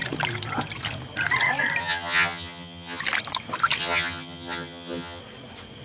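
Water splashing and trickling as soap foam is rinsed off a face by hand, in irregular splashes that die down about five seconds in.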